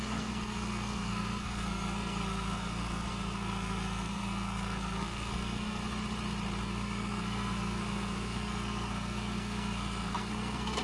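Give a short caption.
A JCB 3DX backhoe loader's diesel engine runs steadily while the backhoe loads a tractor trolley.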